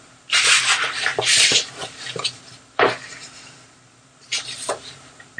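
Pages of a hardcover picture book rustling as they are turned and handled, with a single light tap about three seconds in and a few faint paper scuffs near the end.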